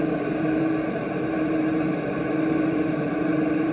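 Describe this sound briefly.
SuperFlow flow bench running, drawing air through a Holley 850 cfm four-barrel carburetor on a 340 intake manifold at about 28 inches of water test pressure.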